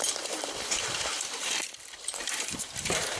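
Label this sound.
footsteps in brush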